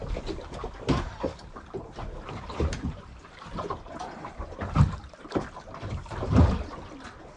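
Water slapping and sloshing against a small boat's hull, with irregular knocks and thumps as a landing net is worked over the side. Near the end a hooked bronze whaler shark starts splashing at the surface beside the boat.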